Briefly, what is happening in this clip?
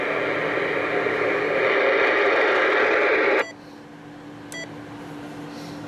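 President Lincoln II+ ten-meter radio's speaker hissing with receiver static in two stretches.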